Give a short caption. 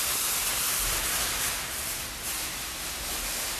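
Soft, high hissing shimmer from an experimental metal-rod instrument being played, with a few faint taps.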